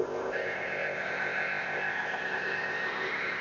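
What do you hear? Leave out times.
MTH RailKing O-gauge model train cars rolling past on the track with a steady rumble.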